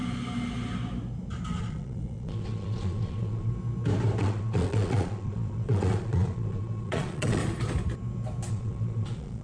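Cafe counter work: a steady machine hum, with a burst of sharp clattering knocks and clinks of cups and utensils from about three to eight seconds in.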